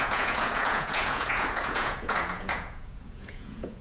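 Audience applauding, a dense run of hand claps that dies away about three seconds in.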